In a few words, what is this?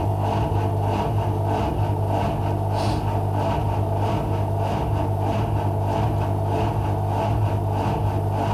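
drain pump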